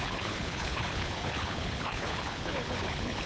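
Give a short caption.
Footsteps crunching on a gravel path, an irregular crackle over a steady noisy background.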